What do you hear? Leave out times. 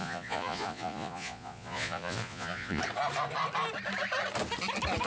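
A backyard flock of chickens and white waterfowl clucking and calling excitedly as they are given a tub of feed mash.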